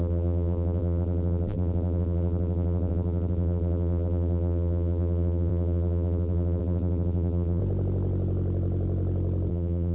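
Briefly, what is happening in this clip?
The 2013 Hyundai Genesis Coupe 2.0T's turbocharged four-cylinder.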